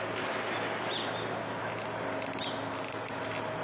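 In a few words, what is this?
bird chirps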